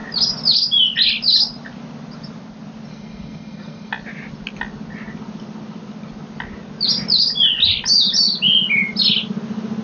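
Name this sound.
bird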